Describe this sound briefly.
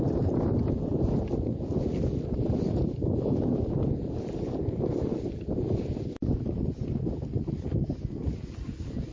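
Wind buffeting a handheld phone's microphone during a camel ride, with knocks and rustles from handling as the rider sways.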